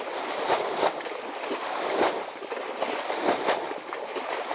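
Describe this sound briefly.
Water being bailed by hand out of a dammed-off stream pool.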